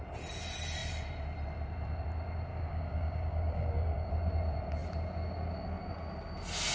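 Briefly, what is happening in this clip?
Diesel freight locomotive approaching and passing close, its engine drone growing steadily louder.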